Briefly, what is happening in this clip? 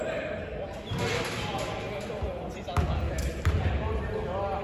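A basketball bouncing repeatedly on a wooden gym floor, mixed with players' and the referee's voices, all echoing in a large indoor sports hall.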